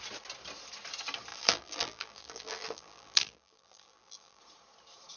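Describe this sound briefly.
Scattered clicks, knocks and clinks as the metal case of a partly disassembled desktop computer and the screwdrivers beside it are handled.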